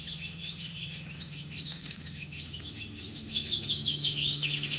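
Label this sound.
bird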